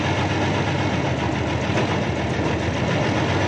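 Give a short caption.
Backhoe's diesel engine running steadily, heard from inside the operator's cab, with a fast even firing beat.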